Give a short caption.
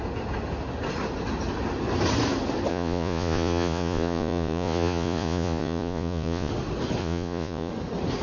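New York City subway train running on outdoor track, its wheels clattering over the rail joints with a steady rumble.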